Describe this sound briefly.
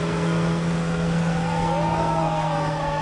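Yamaha outboard motor driving a small speedboat flat out: a steady engine tone over the rush of wind and spray off the hull.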